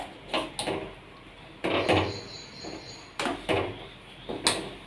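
Metal spoon scraping and clinking against a stainless-steel kadai while stirring thick shahi paneer gravy, in a series of short irregular knocks.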